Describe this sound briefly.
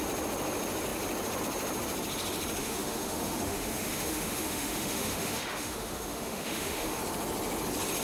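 Tour helicopter's turbine engine and rotor running: a loud steady rush of noise with a thin high whine over it.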